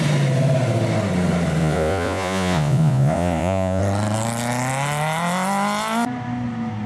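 Mk1 Volkswagen Golf rally car engine at speed through a bend: the revs drop briefly as it slows for the corner, then climb steadily as it accelerates away. About two-thirds of the way through, the sound cuts abruptly to a duller engine note whose revs rise and fall.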